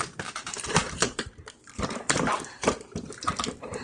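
Clear packing tape and cardboard crinkling and crackling in irregular bursts as fingers pick at the taped twist-tie fasteners of a cardboard box.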